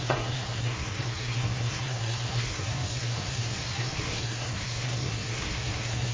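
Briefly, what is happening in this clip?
Chopped tomatoes and pork sizzling in a stainless steel wok over a steady low hum.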